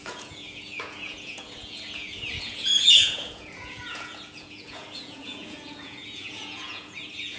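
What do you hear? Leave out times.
A flock of young Australorp chickens calling continuously, many overlapping high peeps and clucks.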